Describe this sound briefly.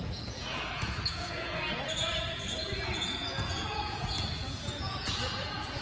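A basketball being dribbled and bouncing on a hardwood gym floor during play, the thuds ringing in the large hall, with players' voices calling out around it.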